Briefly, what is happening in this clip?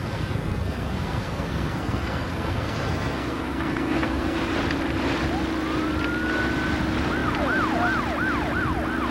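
Wind buffeting the microphone on a boat under way, with a steady rush of water and motor noise.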